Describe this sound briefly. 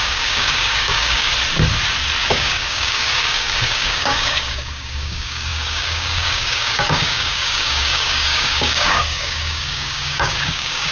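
Shredded cabbage, carrots and bell peppers sizzling in a hot frying pan as they are stirred and tossed with a spoon, the spoon knocking against the pan now and then.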